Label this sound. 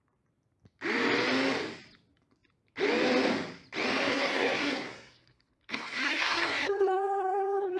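immersion blender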